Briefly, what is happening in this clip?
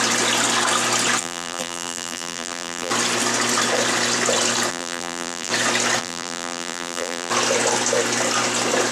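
Saltwater aquarium's circulating water: a steady rush of running water with a low, steady hum from its pump under it.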